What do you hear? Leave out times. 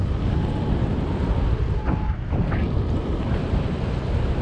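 Wind buffeting the microphone in paraglider flight: a steady, loud low rumble.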